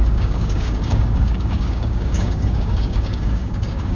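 Steady low rumble of a moving vehicle heard from inside, with light rattling and clicks over it.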